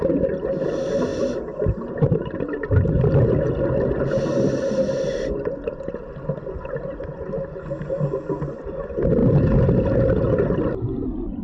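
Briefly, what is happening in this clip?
Underwater sound on a scuba dive.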